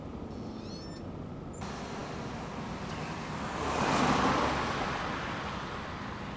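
A car passing on the street, its tyre and engine noise swelling to a peak about halfway through and then fading, over a steady traffic hum.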